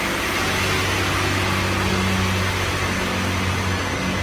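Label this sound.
diesel train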